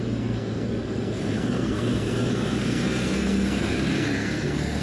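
Diesel bus driving past close by at speed, its engine hum and tyre noise growing louder to a peak about three and a half seconds in.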